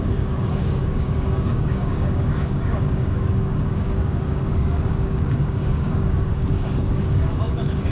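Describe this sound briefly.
Busy public square ambience: a steady low traffic rumble and hum under the voices of people talking nearby.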